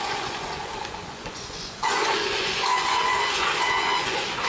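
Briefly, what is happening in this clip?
Tamiya TL-01 radio-controlled truck driving on a tiled floor, its 540 electric motor and gearbox whining and its big tyres scrubbing the tiles.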